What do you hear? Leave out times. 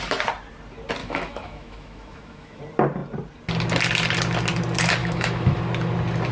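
Plastic bag rustling.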